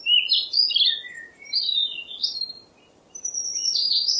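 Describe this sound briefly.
Small birds chirping and singing in quick runs of high chirps, with a couple of longer falling phrases and short quiet gaps between the runs.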